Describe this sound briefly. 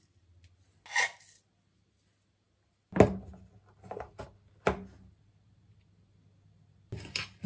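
Small metal spoon stirring a dry oatmeal, cocoa and seed mix in a glass container: scattered scrapes and taps.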